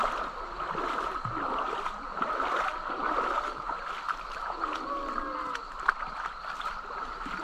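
River water flowing and rushing steadily, with faint, distant voices over it.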